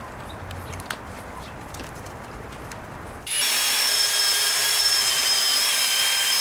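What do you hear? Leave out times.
Cordless drill spinning a foam polishing pad with scratch-remover compound over an alloy wheel rim. Its motor whines steadily, with a few brief breaks.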